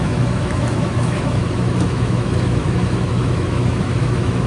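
Steady low hum, like a kitchen fan, over a saucepan of soy sauce braising liquid boiling on an electric stovetop, with a few faint small pops.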